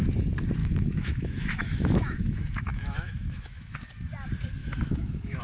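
Footsteps and a pushchair rolling along an asphalt road, giving an irregular run of clicks and knocks over a low rumble on the microphone.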